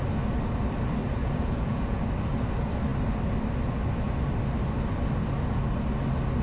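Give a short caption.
Steady, even rumble and hiss of a Boeing 737-800 flight deck.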